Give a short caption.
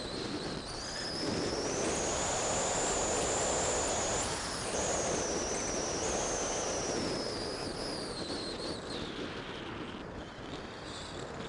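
Onboard audio from an R-Planes Pioneer FPV model plane in flight: rushing wind over the airframe with the high whine of its electric motor and propeller.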